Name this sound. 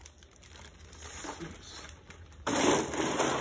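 plastic bag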